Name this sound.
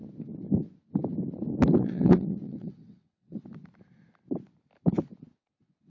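wind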